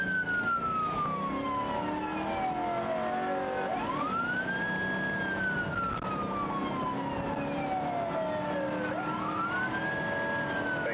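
Police car siren wailing, cutting in abruptly just after the start: each cycle sweeps quickly up, holds briefly, then falls slowly over about four seconds, about two full cycles in all. Steady engine and road noise from the moving patrol car lies underneath, picked up by the dashcam.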